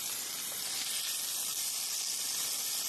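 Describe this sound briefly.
Ground sirloin burger patties sizzling in a frying pan over a gas-canister camp stove.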